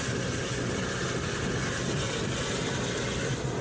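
A car driving at speed, heard from inside the cabin: a steady mix of engine, tyre and wind noise. It eases slightly near the end.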